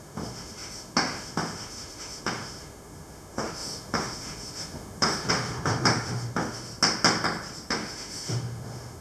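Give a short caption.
Chalk writing on a blackboard.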